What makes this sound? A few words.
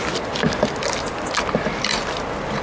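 utensil on bowl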